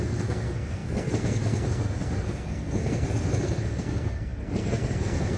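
Freight train of covered grain hopper cars rolling past, with a steady low rumble and steel wheels clacking over the rail joints as the last cars go by.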